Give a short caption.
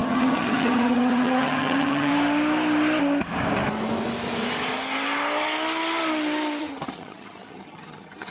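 Audi Quattro S1 Pikes Peak replica's turbocharged 2.3-litre five-cylinder engine under hard acceleration, its note rising steadily in pitch.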